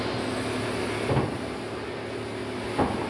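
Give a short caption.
Wooden blocks knocking against each other as they are stacked by hand, about nine sharp knocks at irregular intervals, over a steady machine hum.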